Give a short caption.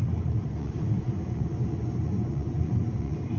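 Mercedes-Benz Actros 1853 truck's engine running steadily under way with an empty semi-trailer: an even low drone that holds constant, with a thin high whine above it.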